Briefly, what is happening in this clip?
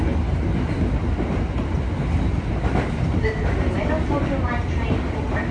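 Local commuter train running, heard from inside the passenger carriage: a steady rumble from the wheels, rails and running gear.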